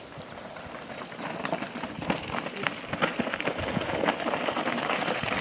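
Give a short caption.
Mountain bike coming down a loose rocky trail, its tyres crunching over scree and the bike rattling.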